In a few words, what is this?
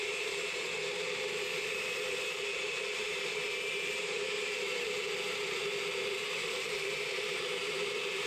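angle grinder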